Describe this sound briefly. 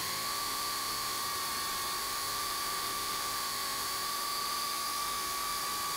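FPV quadcopter's electric motors and propellers whining at a steady throttle over a hiss.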